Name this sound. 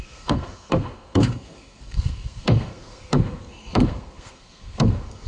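hammer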